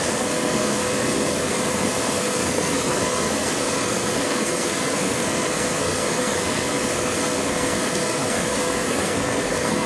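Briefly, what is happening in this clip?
Transfer molding machine running: a steady mechanical hum and hiss with a held mid-pitched tone, and no distinct clunks or knocks.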